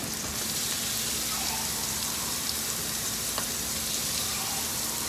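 Rice frying in oil in a stainless steel sauté pan, a steady sizzle as it browns.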